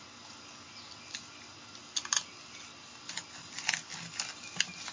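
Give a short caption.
Fillet knife cutting through an unscaled yellowtail snapper on a wooden board: irregular bursts of crisp scraping and crackling clicks as the blade works through the scales and flesh near the head, with short quiet pauses between the strokes.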